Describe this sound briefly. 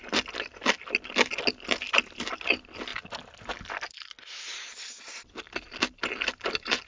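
Close-miked chewing and wet mouth sounds of eating soy-sauce egg rice: a dense run of small clicks and smacks.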